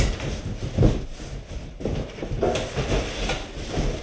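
Cardboard shipping box and its packing being handled: a heavy thump at the start and another about a second in, then irregular knocking and scraping as cardboard packing is pulled out around a replacement fender.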